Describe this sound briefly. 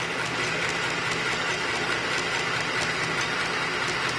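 Easymaxx compact sewing machine stitching through t-shirt fabric: its motor and needle run steadily at speed with a fast, even chatter and a high hum.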